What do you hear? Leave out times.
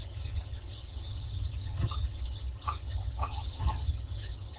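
Wooden spatula scraping and knocking against a frying pan as cut drumstick pieces are stirred and turned, in irregular strokes with a few louder knocks.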